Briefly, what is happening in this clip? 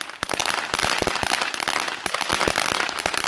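Ground fountain firework burning.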